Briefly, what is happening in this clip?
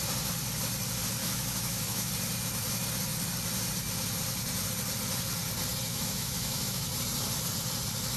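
Top Fuel dragster's supercharged, nitromethane-burning Hemi V8 running at idle in a pre-race warm-up, loud and steady with no revving.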